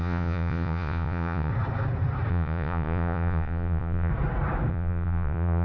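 Jet engines of a Fiji Airways Airbus A330 climbing out directly overhead after takeoff: a loud, steady rumble with a deep low end that grows duller as the aircraft draws away.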